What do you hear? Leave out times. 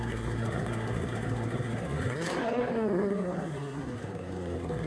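Dodge Durango SRT's 6.4-litre HEMI V8 cold-starting through a GTHAUS Meisterschaft aftermarket exhaust with its valves open, deep and throaty.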